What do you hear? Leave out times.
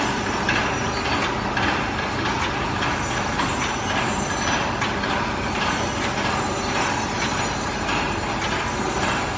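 Horizontal pillow-type flow-wrap packing machine running steadily, its conveyor and sealing mechanism making a rapid, continuous clatter as it wraps sponges in film.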